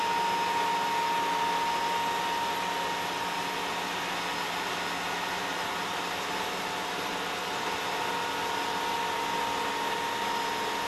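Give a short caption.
Steady hum of heavy machinery in a ship's cargo hold, several constant tones over a hiss.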